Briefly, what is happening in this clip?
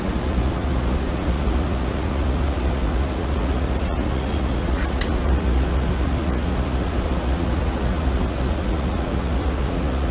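Steady low hum and hiss of room noise.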